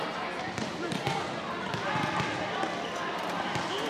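Indistinct chatter of many girls' voices in a gym, with scattered sharp thuds of volleyballs being hit and bouncing on the hardwood floor.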